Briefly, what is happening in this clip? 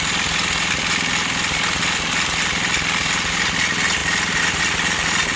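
Briggs & Stratton 206 cc 5 HP single-cylinder four-stroke engine running steadily at an even speed, with its air filter removed.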